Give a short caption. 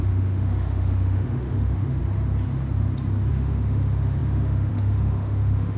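A car engine idling with a steady low rumble, the beat wavering a little, and a few faint clicks over it.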